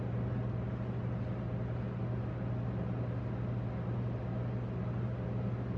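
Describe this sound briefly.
Steady low hum of a rolled-ice-cream machine's cold-plate refrigeration compressor.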